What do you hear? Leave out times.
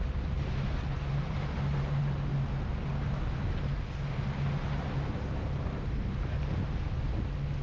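Outboard motor running steadily as the boat travels, a low engine hum under wind buffeting the microphone and the rush of water from the wake.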